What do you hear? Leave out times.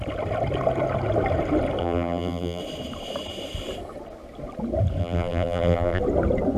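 A scuba diver's regulator breathing underwater in slow cycles: each breath hisses through the regulator.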